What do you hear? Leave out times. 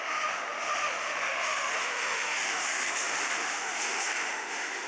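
Fixed-wing aircraft engines passing.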